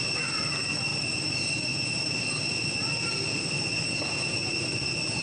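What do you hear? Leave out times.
Insects calling in a steady, high ringing drone of several tones.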